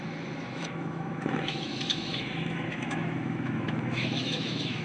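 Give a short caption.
Steady low hum of a car, with scattered metal clicks of a spanner turning a fitting on the rear brake drum and two short hisses.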